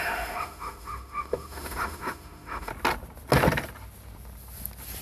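Rubber grommet squeaking in short chirps as the fuel gauge sender is pressed and twisted into the snowmobile's fuel tank, with small handling noises, then one sharp knock about three and a half seconds in.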